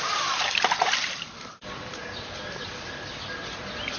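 Puddle water sloshing and splashing as it is scooped and pushed into waves, cutting off abruptly a little under two seconds in; after that only a quieter steady outdoor background.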